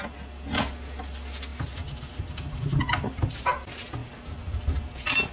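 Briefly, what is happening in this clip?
Rusty metal brick carrier being handled and its lever jaws worked: scattered metal clanks and clicks.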